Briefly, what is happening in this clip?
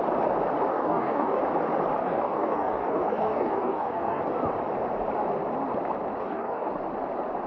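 Stream water rushing and gurgling over rocks, a steady, even rush.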